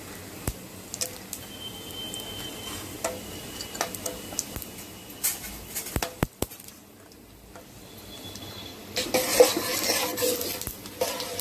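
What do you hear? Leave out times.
Whole spices dropped one by one into hot oil in a kadai, with clicks of a steel plate against the pan and a light sizzle as they fry for the kurma's tempering.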